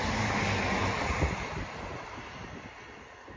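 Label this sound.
train horn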